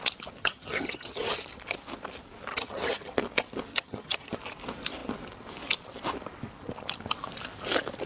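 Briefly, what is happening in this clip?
A person biting and chewing braised ribs close to the microphone: many irregular short clicks and mouth noises of eating meat.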